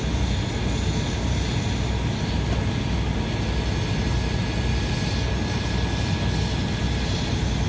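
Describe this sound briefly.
Fire engine diesel engine running steadily, a low drone with a regular throb and a faint steady whine above it.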